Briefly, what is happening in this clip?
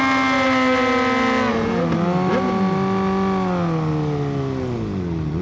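Suzuki GSX-R1000 inline-four engine revved hard several times at the drag-strip start line.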